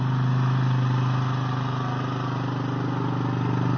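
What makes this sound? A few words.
ATV engine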